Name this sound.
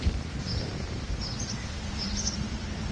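bird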